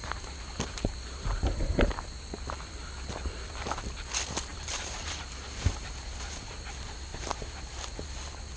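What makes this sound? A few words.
footsteps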